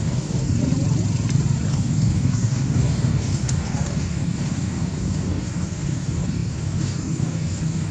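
A steady low rumble with no clear breaks or distinct events.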